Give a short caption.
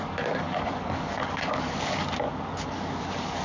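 Bubble wrap crinkling and rustling as a mug is unwrapped from it, with scattered knocks and scrapes of the cardboard box being handled.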